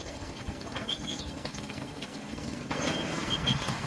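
Gas torch flame hissing as it melts aluminum onto a steel bar, with small metallic clicks; the hiss grows louder about three seconds in.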